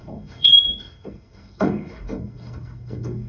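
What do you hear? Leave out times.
Screwdriver taking the screws out of a dryer door hinge.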